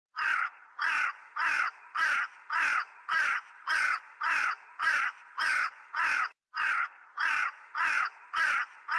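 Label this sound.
raven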